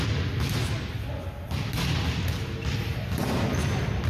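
Volleyball being played: a run of sharp slaps of hands and arms on the ball, about five in a few seconds, echoing in a gym.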